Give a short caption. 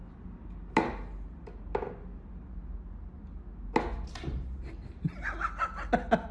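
Wooden knocks and taps from a cat whack-a-mole toy, with sticks pushed up through the holes of a wooden box and a cat's paw batting at them.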